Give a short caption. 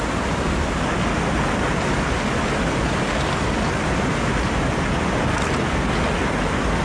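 Steady rush of wind and water noise, heaviest in the low end, with a few faint ticks.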